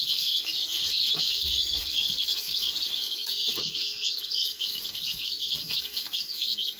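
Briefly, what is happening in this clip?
A flock of two-week-old chicks peeping without pause, a dense chorus of high chirps, with light taps of beaks pecking grain mix in a plastic trough feeder.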